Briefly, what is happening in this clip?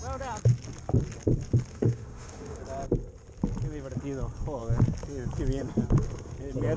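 People talking, their voices mixed with repeated sharp knocks and rattles from a mountain bike rolling slowly over rough dirt.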